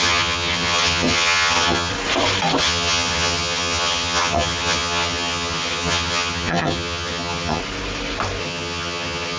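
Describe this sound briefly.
Raw chicken pieces with ginger and lemongrass sizzling in a nonstick wok on a gas burner, being sautéed before any liquid goes in. A wooden spatula stirs them, knocking and scraping against the pan now and then.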